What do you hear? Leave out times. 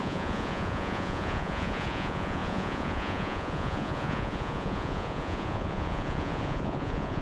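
Off-road vehicle engine running under throttle while riding on sand.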